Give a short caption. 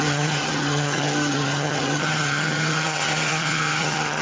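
Cordless random orbital sander running on bare pine with a steady high whine that wavers slightly.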